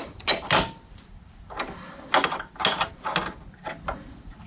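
A series of faint metallic clicks and knocks from a 1-2-3 block being set against a lathe chuck and tool holder while the threading tool is squared to the work.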